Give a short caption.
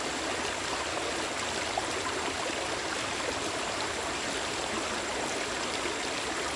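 Shallow stream running over small rocks and stones, a steady, even rush of water.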